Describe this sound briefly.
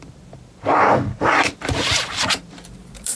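Sheets of lined notepaper rustling and being shuffled on a desk, with knocks and scrapes of things being moved.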